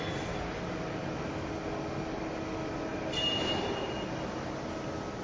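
Steady hum and hiss of assembly-line machinery, with short high squeals near the start and a louder one about three seconds in.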